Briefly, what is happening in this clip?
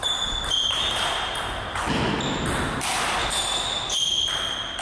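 Table tennis rallies: the ball clicking back and forth off the bats and the table, each hit with a short high ring.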